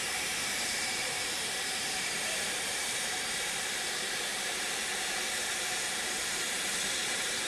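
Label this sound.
steam locomotive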